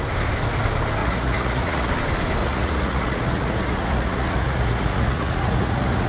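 City street traffic noise: a steady low engine rumble from vehicles close by, with the general hum of the road.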